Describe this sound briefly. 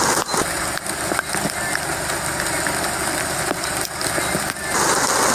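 Storm rain falling steadily as a dense hiss, with frequent sharp ticks of drops striking close to the microphone.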